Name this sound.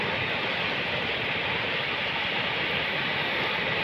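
ocean waves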